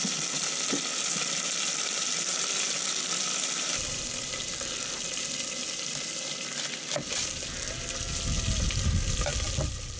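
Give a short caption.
Beef olives searing in hot oil in a cast iron cauldron over a wood-burning stove.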